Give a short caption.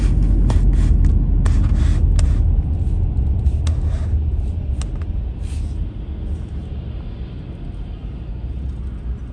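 Car driving on a wet road.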